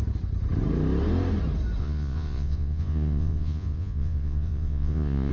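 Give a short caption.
Polaris RZR Turbo S side-by-side's turbocharged twin-cylinder engine revving up and dropping back over and over.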